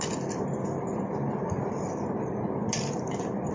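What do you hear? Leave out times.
Handfuls of wet, soaked chana dal being scooped and dropped into a steel mixer-grinder jar, with a soft squish and scattered sharp clicks of the lentils and hand against the steel jar and bowl, over a steady background hiss.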